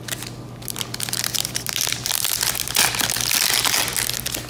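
Foil trading-card pack being crinkled and torn open by hand, a dense run of crackles starting about a second in.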